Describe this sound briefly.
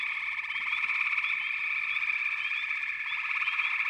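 Dense chorus of many frogs calling at once: a steady, fast-pulsing trill with many short rising chirps scattered above it.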